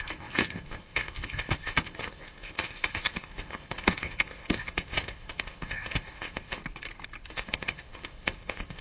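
Irregular clicks, taps and knocks of a landing net and fishing gear being handled against a plastic kayak.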